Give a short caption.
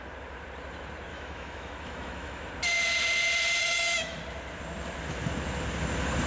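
A TEP70BS diesel locomotive hauling a passenger train.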